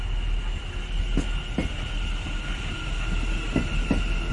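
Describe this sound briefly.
South Western Railway Class 701 Arterio electric multiple unit pulling away and passing close by.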